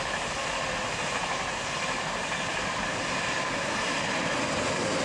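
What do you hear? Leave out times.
Passenger train running past on a multi-track main line: a rumble that swells as the train approaches and passes close by.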